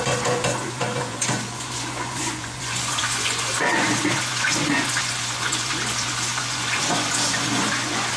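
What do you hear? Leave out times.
Meatballs frying in oil in a skillet on a gas stove, with metal spatula and tongs clinking and scraping against the pan.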